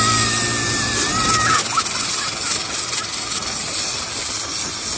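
A longtail boat's engine running steadily and fading out within the first second or so, with a high steady whine over it until about two seconds in. After that a steady rushing noise remains.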